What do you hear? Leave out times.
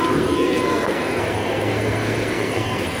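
A motor vehicle's engine running with a low steady hum over outdoor traffic noise.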